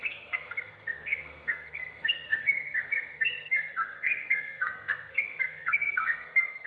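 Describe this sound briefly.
Yellow-vented bulbul singing: a fast, continuous chatter of short bubbly notes.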